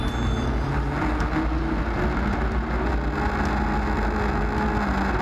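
Off-road race vehicle's engine running hard at speed, heard from the hood over a heavy, steady rumble, its pitch stepping up and down as the driver works the throttle and gears.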